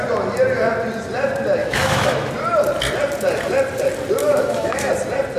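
A person talking over the soft hoofbeats of a horse cantering on sand arena footing, with a short burst of noise about one and a half seconds in.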